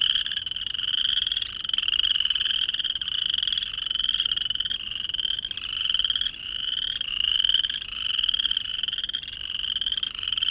frog pond near old coal mine, Rosedale Alberta
loud chorus of chirping frogs in a pond below the old coal mine
AB, Canada, 20 April 2010